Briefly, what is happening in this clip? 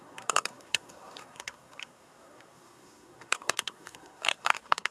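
A 1:18 scale model toy car cracking and snapping under sneaker soles as it is stomped and trampled: irregular sharp cracks and crunches, in clusters.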